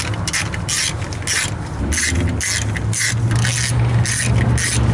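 Hand ratchet driving a T40 Torx bit, swung back and forth in short strokes so the pawl clicks in quick rasping runs, about two or three a second, as it snugs down the camshaft thrust plate bolts.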